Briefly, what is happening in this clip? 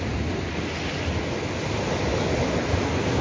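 Small waves breaking and washing up a sandy beach.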